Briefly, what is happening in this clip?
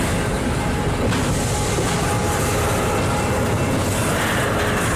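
Freight train cars rolling past close by, a loud steady noise of wheels on rail with some clickety-clack.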